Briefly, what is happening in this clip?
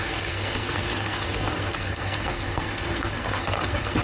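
Tangerines and peel boiling in sugar syrup in an enamelled pot, a faint bubbling crackle with small pops, while a wooden spoon stirs.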